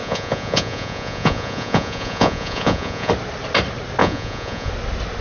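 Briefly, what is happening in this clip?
Hand tool striking wood or bamboo during house repair work.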